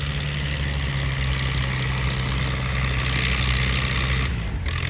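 Farm tractor engine running at a steady speed while hitched to a tractor-pull sled, then dropping in pitch about four and a half seconds in.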